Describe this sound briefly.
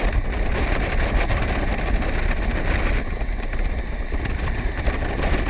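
Wind rushing over the microphone during a fast downhill run on inline skates, with the hiss of the skate wheels rolling on wet asphalt. Steady throughout, with a heavy low rumble.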